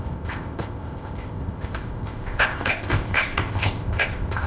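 A deck of cards being shuffled by hand: a few soft card clicks at first, then a quicker run of sharper card snaps from about halfway in.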